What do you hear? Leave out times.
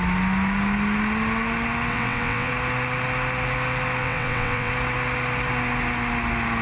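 Bixler RC plane's electric motor and pusher propeller, heard from on board with wind rushing past.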